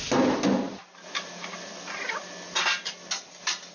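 Sliced onions tipped into hot oil in a stainless steel commercial braising pan, sizzling and splattering most loudly about half a second in. Then a metal spatula scrapes and clacks against the steel pan floor as the onions are stirred over a quieter sizzle.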